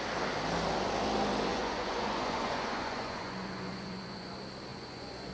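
A vehicle passing: a rushing rumble with a low engine hum swells about a second in, then slowly fades. A steady high insect drone runs underneath.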